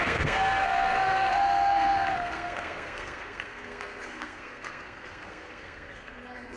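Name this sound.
applause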